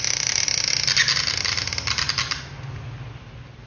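Black felt-tip marker pen scratching across paper in one long stroke of nearly three seconds, then stopping suddenly.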